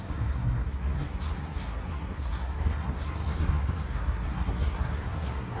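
Small birds chirping, short high falling notes about two a second, over a steady low rumble.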